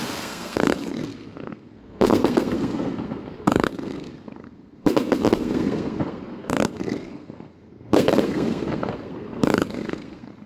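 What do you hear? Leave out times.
A 36-shot consumer firework cake, Call of the Cat, firing shot after shot.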